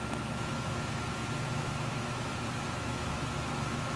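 Steady mechanical whir of a large shop ventilation fan: an even rushing noise with a constant high whine and a low hum, unchanging throughout.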